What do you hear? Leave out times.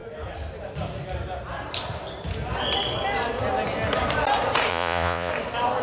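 Volleyball players' voices and calls in a gym, with a few sharp knocks of a ball bounced on the hardwood floor and short high squeaks from sneakers.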